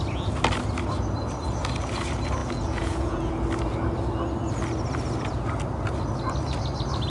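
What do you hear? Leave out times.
Steady outdoor ambience with a low rumble and a few short sharp noises.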